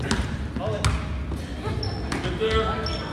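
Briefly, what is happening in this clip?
Basketball game play: a ball bouncing on a gym floor in irregular knocks, amid players and spectators talking and calling out.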